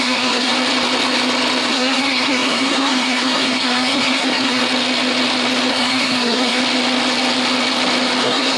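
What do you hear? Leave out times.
Metal lathe running steadily: an even motor hum with the whir of the belt drive and spindle turning a steel workpiece, while a bit in the tailstock drill chuck is fed into it.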